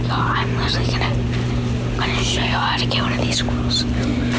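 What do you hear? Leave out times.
A boy whispering close to the phone's microphone, in short hissy phrases, over a steady low hum.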